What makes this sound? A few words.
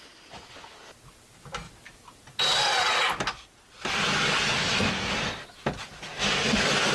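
impact driver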